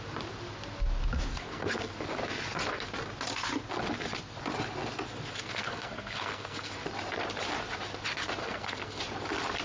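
Paper rustling and crinkling as a model kit's large instruction sheets are lifted, unfolded and leafed through. There is a dull thump about a second in.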